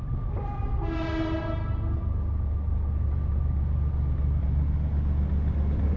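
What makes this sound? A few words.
horn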